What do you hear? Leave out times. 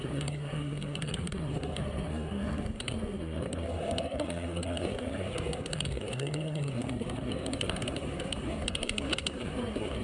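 Honda Civic driving along a street, heard from a camera mounted outside on its front fender: a constant rumble of wind and road noise on the microphone, with the engine's hum underneath that holds steady and shifts pitch a few times as the revs change.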